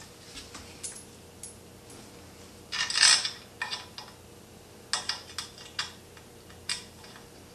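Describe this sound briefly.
Small metal Allen keys and bolts clinking and clattering against the bench frame as they are picked up and turned in the bolt heads. The sound comes in bursts of rapid clicks, with scattered single clicks between.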